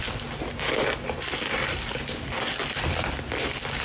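A mouthful of cornstarch being chewed, giving faint, irregular crunching and crackling, with sharper crunches at the start and about a second in.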